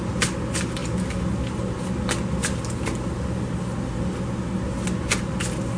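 A deck of tarot cards being shuffled by hand, the cards slapping against each other in scattered, irregular soft clicks.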